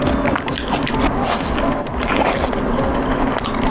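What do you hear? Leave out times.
Close-miked chewing of soft oden fish balls and fish cakes, with many short mouth clicks and smacks over a steady low hum.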